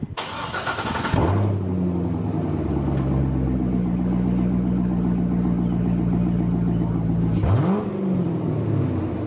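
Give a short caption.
C6 Corvette's V8 running through open exhaust pipes with the mufflers cut out: a loud steady idle, with the throttle blipped several times, each rev rising and dropping back quickly.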